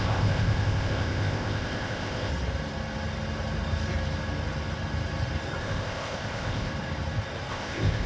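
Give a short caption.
Engine and road noise heard from inside a moving double-decker bus.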